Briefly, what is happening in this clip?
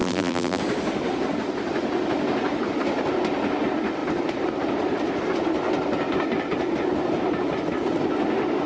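Steam locomotives on the line.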